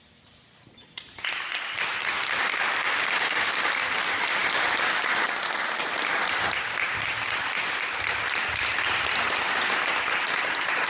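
Audience applauding with many hand claps, starting suddenly about a second in and running steadily on.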